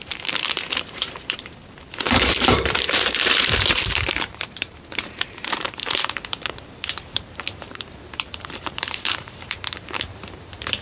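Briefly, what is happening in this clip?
Clear plastic bags crinkling and crackling as the petri dishes sealed inside them are handled, in irregular bursts.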